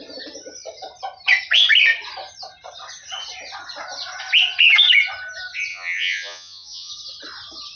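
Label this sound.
bulbul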